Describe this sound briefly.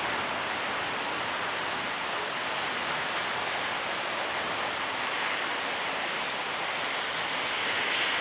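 Heavy thunderstorm rain falling in a steady hiss.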